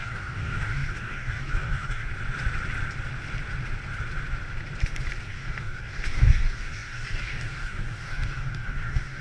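Bicycle rolling along a wet gravel trail, with tyre rumble, grit crunch and wind buffeting the camera microphone. There is a heavier thud from a bump about six and a half seconds in.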